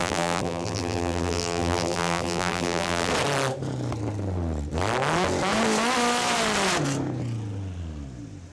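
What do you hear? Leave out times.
Ford Mustang LX Fox-body doing a burnout.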